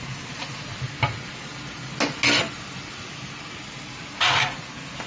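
Metal spatula and fork clinking and clattering as they are handled and set down on the stove and in a foil pie pan: two sharp clinks a little past one and a half seconds in, and a longer, louder clatter near the end. Underneath is a faint steady sizzle of steak frying in a cast-iron skillet.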